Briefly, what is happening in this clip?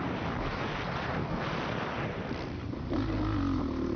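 Honda CRF450R dirt bike's engine under hard riding, revving up and dropping off as the throttle is rolled on and off through the track's sections, with wind buffeting the helmet-mounted microphone.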